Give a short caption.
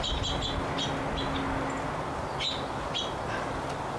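Small songbirds chirping and calling in short high notes and quick trills.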